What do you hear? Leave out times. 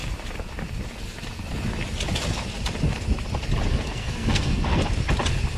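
Wind buffeting the microphone of a mountain bike rider on the move, with scattered clicks and knocks of the bike rattling over a rough dirt trail.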